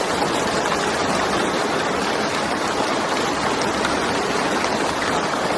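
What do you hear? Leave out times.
Steady rain falling: an even hiss of countless drops that holds level throughout, with no distinct drips or gusts.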